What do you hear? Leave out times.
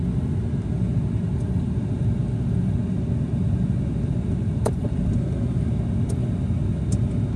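Steady low road-and-tyre rumble from a Toyota Prius driving along a rough, bumpy road, with a few light sharp knocks.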